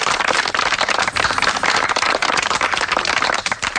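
A group of people applauding: dense clapping that thins out into scattered separate claps near the end.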